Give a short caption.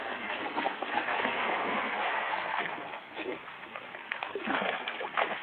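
Flowing river water rushing and splashing close by as swimmers move through it, with many small irregular splashes and gurgles.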